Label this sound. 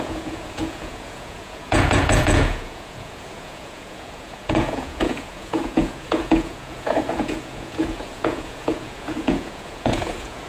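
spoon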